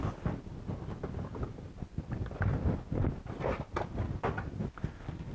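A cardboard box being handled and its flaps opened: faint, scattered rustles and soft taps, a few sharper ones in the second half.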